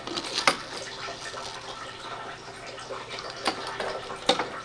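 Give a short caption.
Steady trickling and splashing of a water fountain, with scattered sharp clicks and knocks of plastic toy cars being handled on a plastic water table.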